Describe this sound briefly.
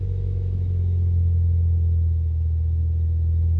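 2018 Ford Fiesta ST's turbocharged engine idling through a MAP cat-back exhaust, a steady deep drone at a raised cold fast idle of about 1200 rpm because the engine is not yet warm.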